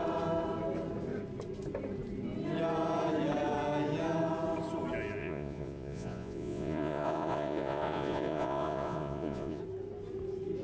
cologne, filmhaus, filmhaus choir
first performance of the cologne based filmhaus choir conducted by guido preuss - here with involved audience humm walk - recording 03
soundmap nrw - social ambiences and topographic field recordings
Deutschland, European Union